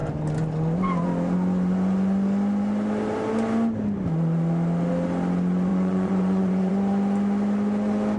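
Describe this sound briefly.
Renault Clio RS's 2.0-litre four-cylinder engine heard from inside the cabin, pulling hard on track.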